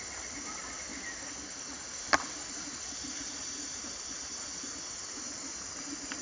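Steady high-pitched chorus of tropical forest insects, with a single sharp click about one and a half seconds in.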